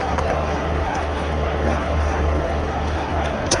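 Steady background ambience of a cricket stadium broadcast: an even hiss with a constant low hum beneath it and no distinct hits or cheers.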